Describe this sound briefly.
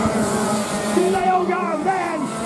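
Racing kart engines running as karts pass through a bend, with a commentator's voice over them.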